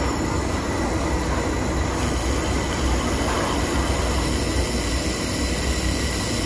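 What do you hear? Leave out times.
Steady hum and hiss of an IPG LightWELD handheld fiber laser welder running while it welds a metal tube joint, throwing sparks.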